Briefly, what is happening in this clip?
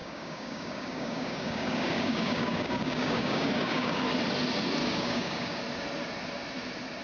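Two British Rail Class 86 electric locomotives passing through a station at speed. The rumble of wheels on rail.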